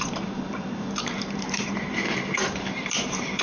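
A person chewing a mouthful of Chinese-style curry noodles close to the microphone. There are soft wet mouth sounds with several sharp smacking clicks, the loudest in the second half.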